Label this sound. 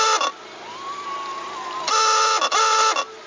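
boat horn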